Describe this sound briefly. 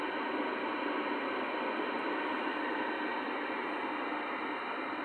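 Grundig CBH 2000 CB radio receiver hissing steadily through its loudspeaker on an empty channel with the squelch open: plain band noise with no station.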